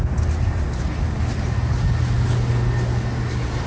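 Footsteps walking into a shop, over a steady low hum.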